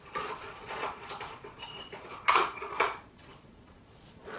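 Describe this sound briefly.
Small objects being handled by hand.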